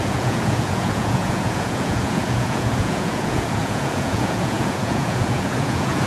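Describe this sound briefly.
Brook water running steadily.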